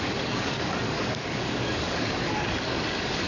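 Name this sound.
freight train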